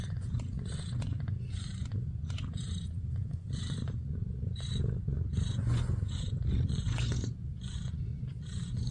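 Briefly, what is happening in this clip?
Abyssinian cats purring steadily while nursing newborn kittens: a continuous low rumble, with faint scattered soft ticks and rustles above it.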